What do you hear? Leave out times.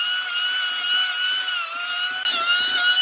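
Electric hand planer running over a panel of glued wood offcuts, a steady high whine whose pitch dips and recovers several times as the blades bite.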